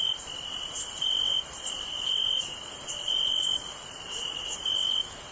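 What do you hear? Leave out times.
Crickets chirping.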